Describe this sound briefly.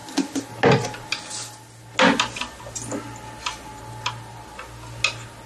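Small metal clicks and taps as a CPU socket's retention clamp on a Mac Pro processor tray is worked open and the processor handled.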